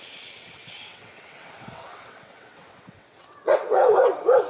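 A dog barking in a quick run of about five barks, starting nearly four seconds in, after a faint hiss that fades away.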